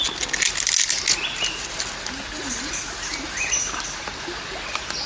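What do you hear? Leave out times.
Dry sticks snapping and crackling in short clusters of sharp cracks, several times, with faint bird chirps behind.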